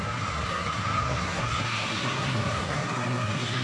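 Road traffic: a motor vehicle's engine running steadily close by, a low rumble with a faint steady whine above it.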